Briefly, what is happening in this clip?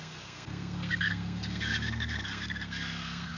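Ferrari Roma's twin-turbo V8 idling.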